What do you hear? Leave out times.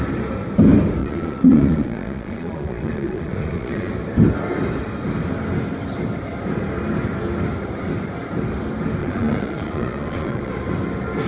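Feet landing on wooden plyo boxes during box jumps.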